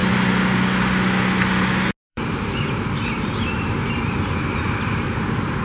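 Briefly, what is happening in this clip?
A steady, even motor hum, like an engine running at a constant speed.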